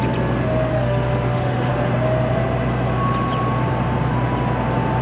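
Ice cream truck idling at the curb: a steady engine hum with a low drone, and a few faint held tones above it.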